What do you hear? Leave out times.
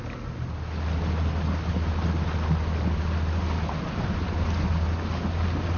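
Tiller-steered outboard motor pushing a small boat under way.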